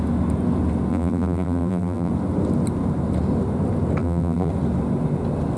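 Two cats eating from dishes, with small scattered clicks of chewing and biting over a steady low rumble.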